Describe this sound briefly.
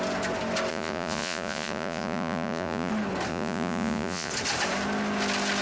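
Ford Escort rally car's engine heard from inside the cabin at full effort on a gravel stage.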